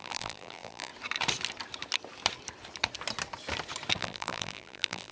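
Irregular clicks, taps and rustles of handling, many small knocks a second with no steady sound under them: the camera being handled and moved about.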